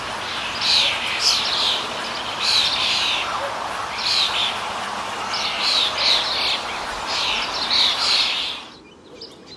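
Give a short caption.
Bird calls: rapid, repeated high-pitched chirping for about the first two-thirds, cutting off suddenly. Fainter, thinner held calls follow.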